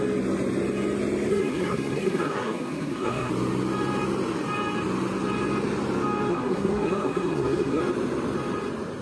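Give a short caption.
JCB 3DX backhoe loader's diesel engine working under load, its pitch rising and falling as the operator revs it to push and lift soil with the front bucket.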